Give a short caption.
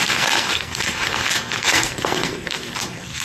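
Wrapping paper crinkling in short, irregular rustles as a small present is unwrapped by hand.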